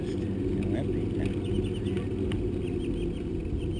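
Steady rumble of a bicycle rolling on asphalt, mixed with wind on the microphone, with a few sharp clicks and some faint high chirps.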